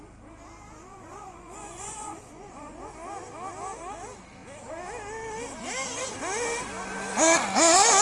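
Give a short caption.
Several 1/8-scale off-road RC cars' small two-stroke nitro engines revving up and down as they race, many high whining pitches rising and falling over one another.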